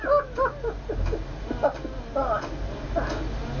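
Indistinct speech in short stretches, over a steady low rumble.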